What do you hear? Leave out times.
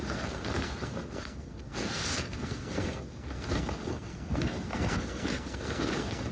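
Fabric storage bag rustling and crinkling as it is handled, with a few light knocks.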